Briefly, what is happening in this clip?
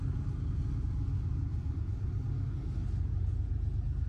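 Steady road noise of a car driving along the highway.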